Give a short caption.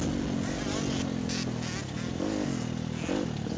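Dirt bike engine heard from the bike itself, revving up and falling back over and over as the rider works the throttle and gears.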